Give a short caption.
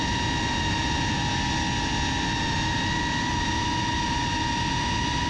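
CineLog35 cinewhoop's brushless motors and ducted propellers whining in flight over a steady rush of air.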